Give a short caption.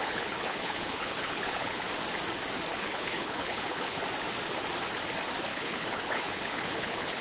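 River water rushing steadily, an even wash of sound without breaks.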